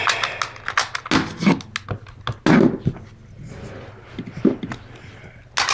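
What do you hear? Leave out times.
A Rubik's Clock puzzle being turned quickly in the hands.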